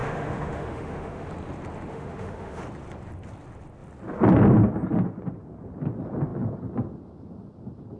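Thunder rumbling: a steady rumble fades for a few seconds, then a loud deep clap about four seconds in, followed by smaller rolling rumbles that die away.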